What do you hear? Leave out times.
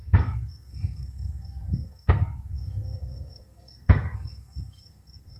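Fireworks display.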